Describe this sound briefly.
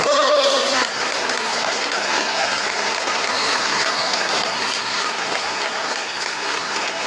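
Congregation applauding.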